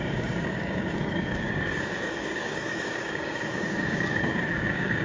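Propane gas grill burners running, a steady even hiss of the flames, with a steady high-pitched tone alongside.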